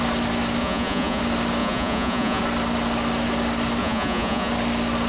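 Steady low hum with an even hiss behind it, unchanging throughout; it cuts in abruptly just before.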